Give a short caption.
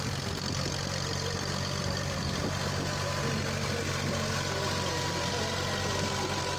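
Farm tractor's diesel engine running steadily as it pulls a rotary tiller through the soil.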